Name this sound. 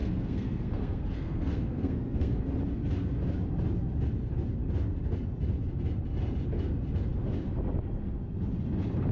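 freight train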